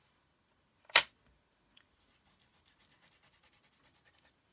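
A single sharp knock about a second in, then faint, quick scratchy rubbing strokes, several a second, as a fingertip works wax through a paper stencil onto board.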